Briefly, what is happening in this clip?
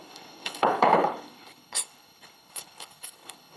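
Hammer striking a bent metal rod on a bench vise's anvil.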